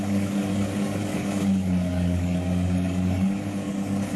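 Kubota rice combine harvester's diesel engine running steadily under load as it cuts and threshes rice: a constant, even-pitched engine drone with the machine's working noise.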